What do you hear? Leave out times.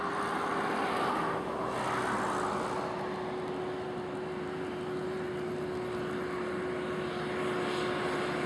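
A distant engine drone.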